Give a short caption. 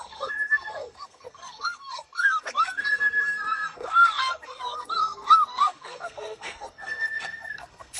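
Caucasian Shepherd puppies whining and whimpering in many short, high-pitched cries, a few of them drawn out.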